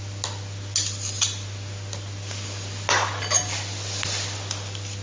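A few light, scattered clinks and taps of a spoon against metal pastry moulds and the board as jam is spooned into pastry cases, the sharpest about four seconds in. A faint low steady hum runs underneath.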